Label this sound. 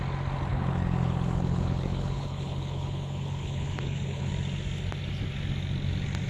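tractor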